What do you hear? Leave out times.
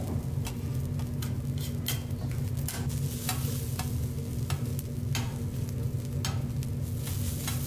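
Fried rice sizzling on a hot steel teppanyaki griddle while a metal spatula and fork scrape and tap on the plate, giving frequent sharp clicks over a steady low hum.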